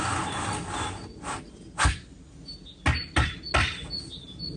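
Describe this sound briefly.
Rubber mallet knocking a wall panel into place: a few single knocks.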